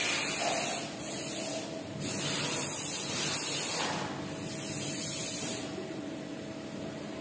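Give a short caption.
Steady hum of a Jyoti vertical machining centre.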